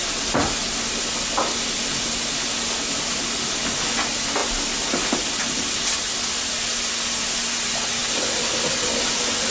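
Tomato and onion sauce sizzling quietly in a stainless steel frying pan, with a few scattered sharp pops, the loudest about half a second in.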